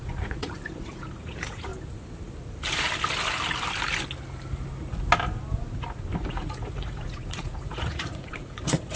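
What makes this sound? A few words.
knife scraping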